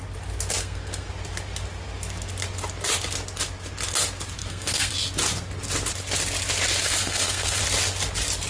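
Thin plastic wrapping being torn and crumpled off a small cardboard product box, unsealing it. A few sharp crackles come first, then a denser stretch of crinkling about five and a half seconds in.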